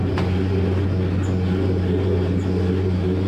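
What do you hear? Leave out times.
Steady low machine hum.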